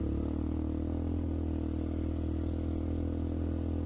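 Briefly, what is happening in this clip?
Quad bike (ATV) engines running at low speed.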